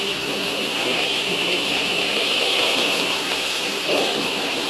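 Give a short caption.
High-pressure wash wand spraying water onto a semi truck's cab and sleeper: a loud, steady hiss of the jet on the metal, shifting a little as the spray moves.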